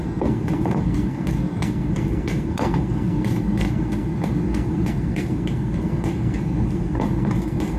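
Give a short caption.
A fork mashing a ripe banana in a plastic mixing bowl: irregular clicks and taps of the fork against the bowl, over a steady low hum.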